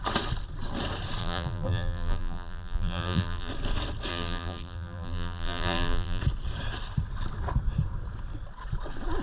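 Water slapping and gurgling against the hull of a jet ski, with wind buffeting the microphone in irregular low thumps. An insulated fish bag rustles as it is handled.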